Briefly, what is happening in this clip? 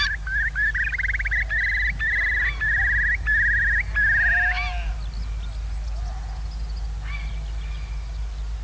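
A wild bird calling in two long bouts, each starting with separate rising whistles that quicken into a run of rapid repeated notes, with a shorter run between them. A steady low hum runs underneath.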